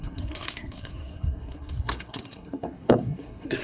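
Small metallic clicks and clinks of fishing pliers and a lure's hooks as they are worked out of a bass's mouth, an irregular run of short sharp ticks.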